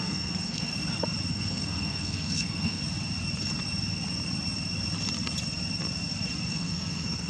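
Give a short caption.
A steady, high insect drone, two thin unchanging tones, over a low outdoor rumble, with a few faint clicks scattered through.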